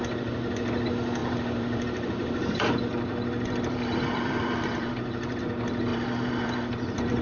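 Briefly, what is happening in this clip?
A run of shop power tools. A drill press runs and bores through knife handle pieces.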